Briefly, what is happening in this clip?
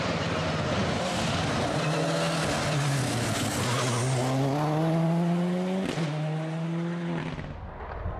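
Škoda Fabia rally car driven hard at full race speed, its engine note climbing steeply through the gears and dropping back at each shift and lift, over several passes.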